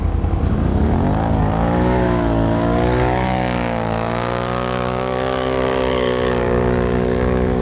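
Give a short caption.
ATV engine revving up and down as the quad is ridden through snow.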